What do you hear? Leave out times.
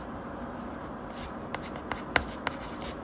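Hard plastic nib of an Apple Pencil-style stylus writing on a tablet's glass screen.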